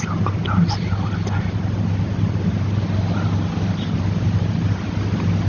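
Hushed, whispered conversation between people lying in bed, over a steady low electrical or ventilation hum.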